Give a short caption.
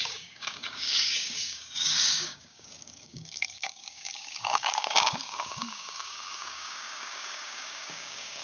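A plastic cola bottle twisted open.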